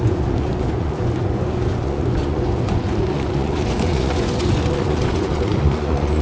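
City street ambience: a steady rumble of road traffic, with a faint steady hum and a few light clicks.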